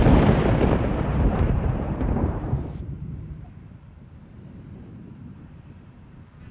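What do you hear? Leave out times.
Thunderclap from a lightning strike.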